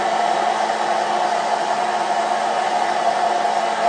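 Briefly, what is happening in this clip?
Handheld hair dryer running steadily, blowing on wet acrylic paint test swatches to dry them.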